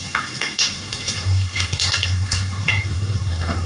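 Fennel seeds frying in hot oil in a pressure cooker, crackling with irregular sharp pops.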